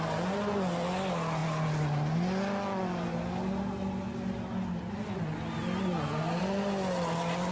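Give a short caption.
Rally car spinning donuts, its engine held at high revs with the pitch wavering up and down again and again as the throttle is worked, over the continuous screech of the rear tyres sliding on the tarmac.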